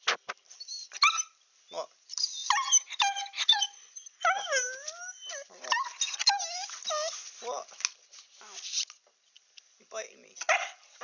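A puppy of about six months whining and yelping close to the microphone in many short calls that slide up and down in pitch, with a quick run of sharp clicks near the start.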